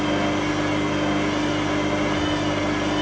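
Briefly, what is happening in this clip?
Whirlpool Indiana 1400 front-loading washing machine turning its drum with a load of laundry.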